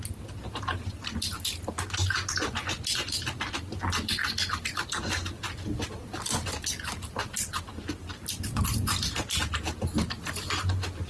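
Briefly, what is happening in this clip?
Chewing and crunching while eating Korean Chinese food, with irregular short clicks and crackles and occasional scrapes of a metal spoon against the bowl.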